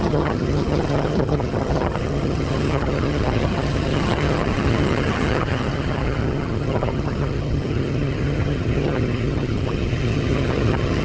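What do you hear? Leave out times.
Heavy wind buffeting the microphone over the wash of breaking surf.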